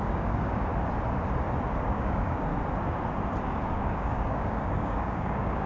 ул. Тимирязева, Челябинск, Челябинская обл., Россия - Chelyabinsk, evening, a small traffic of cars, passing people
the square in front of the drama theater, not far from the main square of the city.
Very few people on the street.
Уральский федеральный округ, Россия, 22 February 2020